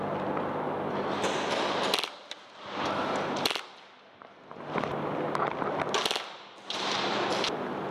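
Airsoft guns firing: four long bursts of rapid automatic fire, with sharp single cracks between them.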